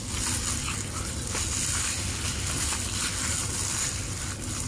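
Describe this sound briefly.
Crinkly rustling of a plastic food-handling glove and a paper food wrapper as a hand squeezes and mixes rice with sambal.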